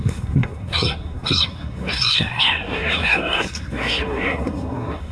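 Kittens meowing during play-fighting: a run of short rising-and-falling cries begins about half a second in and goes on for several seconds, some lower and drawn out. A steady low hum runs underneath, with a single thump just before the cries start.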